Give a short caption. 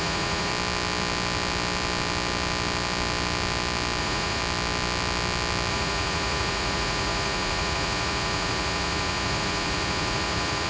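Steady electrical hum with hiss and no other sound, the noise floor of a transfer of silent game film.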